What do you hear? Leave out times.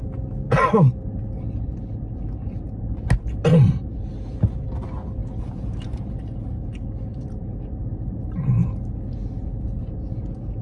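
A man eating, with short throat noises between mouthfuls.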